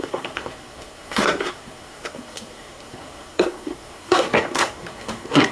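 Irregular light clicks and knocks of handling around a power supply circuit board, scattered through quiet room tone. The clearest come about a second in, and a quick cluster comes near the end.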